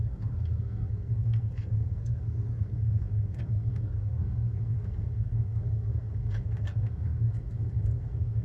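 A steady low hum, with a few faint clicks and taps scattered through it.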